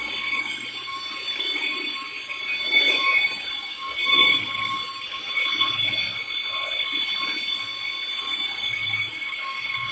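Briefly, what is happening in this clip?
Lathe cutting a BMW brake disc: the tool and spinning disc give a steady high-pitched squeal of several ringing tones, over a low machine hum that swells and fades.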